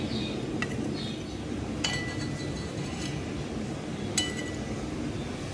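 Steel palette knife and metal spatula scraping and clinking against each other and a glass paint slab while gathering up paint, with a few sharp clinks, the two clearest about two and four and a half seconds in, each ringing briefly.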